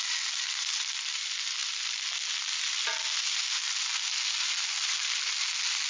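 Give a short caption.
Vegetables and chillies sizzling in an oiled metal wok, stirred with a spatula that scrapes the pan now and then.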